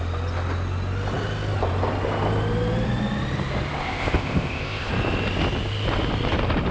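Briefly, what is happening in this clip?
A 1991 Kawasaki Voyager's inline-four engine pulling away from a stop.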